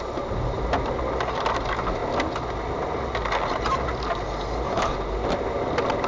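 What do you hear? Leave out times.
An Isuzu Bighorn 4x4 driving slowly off-road along a muddy, overgrown track, heard from inside the cab. The engine's steady deep rumble runs under a constant scatter of sharp knocks and clicks as the body and suspension jolt through the ruts.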